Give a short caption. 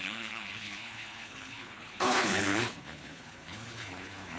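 Several 250cc motocross bikes racing past, their engines revving up and down over and over through the bumps.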